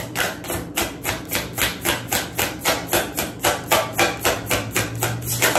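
A deck of tarot cards being shuffled by hand: a quick, even run of card slaps, about five a second.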